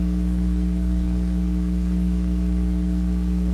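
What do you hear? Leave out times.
Steady low electrical mains hum with faint hiss, with no other sound; the film itself has no soundtrack.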